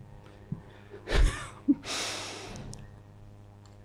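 A man breathing out into a handheld microphone: a short breath with a low pop about a second in, then a longer, fading exhale.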